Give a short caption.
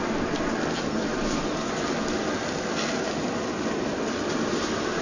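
A grease fire flaring up in a Recteq RT-B380 Bullseye pellet grill, flames burning and crackling with a steady rushing noise. A few sharp clicks sound over it.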